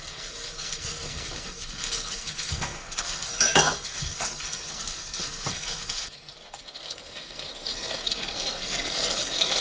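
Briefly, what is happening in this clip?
Acorns rattling and clinking against a metal wok-style pan as they are stirred and tossed with tongs while frying. The rattle goes on in stretches with a few abrupt breaks and an occasional sharp click.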